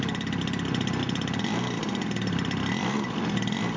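Engine of a large scale model Zero fighter plane running steadily at idle on the ground.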